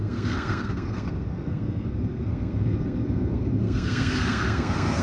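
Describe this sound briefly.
Automatic car wash heard from inside the car.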